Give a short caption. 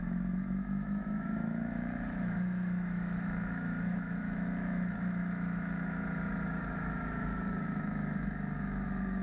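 BMW R1200 motorcycle's boxer-twin engine running under way.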